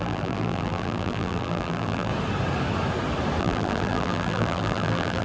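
E6-series Shinkansen cars rolling past the platform as the coupled train pulls away from the station: a steady rumble of wheels and running gear that grows a little louder.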